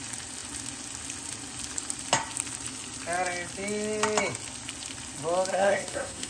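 Paneer and soya chaap sizzling on a hot grill, a steady frying hiss. A sharp tap comes about two seconds in, and two short hummed voice sounds follow it.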